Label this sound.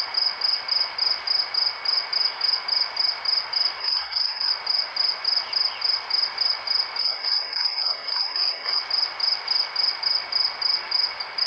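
cricket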